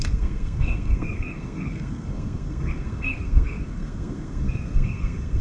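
A small bird chirping: a run of short, quick up-and-down notes, two or three a second with small gaps, over a low rumble.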